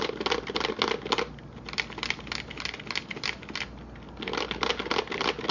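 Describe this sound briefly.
Fast typing on an HHKB Pro 3 Topre-switch keyboard (stock domes and coils with MX sliders) fitted with Cerakey ceramic keycaps on the top two rows and plastic keycaps on the bottom rows: keystrokes in quick clusters.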